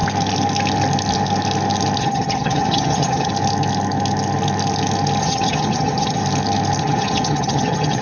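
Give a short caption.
Hot water tap running steadily into a bathroom sink.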